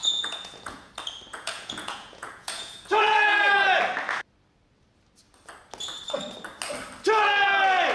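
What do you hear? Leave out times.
Table tennis rally: the celluloid ball clicks off the bats and pings on the table in quick succession, ending in a loud shout from a player.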